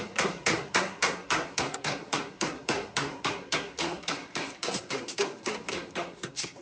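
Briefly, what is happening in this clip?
Hand hammer striking car body sheet metal, panel beating dented bodywork.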